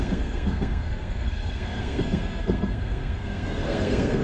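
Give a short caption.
Container freight train of flat wagons rolling steadily past at close range: a continuous rumble of wheels on the rails, with thin high wheel squeal and sharp clicks as wheels cross rail joints.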